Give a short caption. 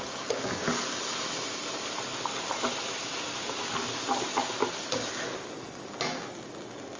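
Rice vermicelli, shrimp and water mimosa sizzling in a hot wok as a spatula tosses and scrapes through them, with frequent light clicks of the spatula against the pan.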